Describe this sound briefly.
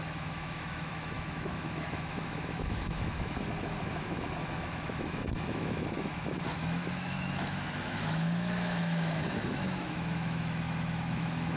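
Heavy diesel engines of a mobile crane and a prime mover running.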